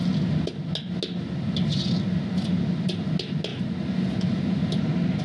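A steady low mechanical drone from a running machine, with scattered sharp clicks over it.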